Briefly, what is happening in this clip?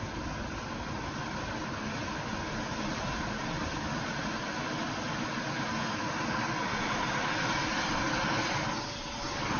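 Aircraft engines starting and spooling up: a whine that climbs steadily in pitch over a rushing noise that keeps growing louder.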